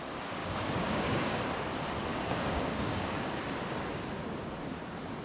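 Ocean surf washing up a sandy beach: a steady rush of breaking waves that swells about half a second in and eases toward the end, with wind on the microphone.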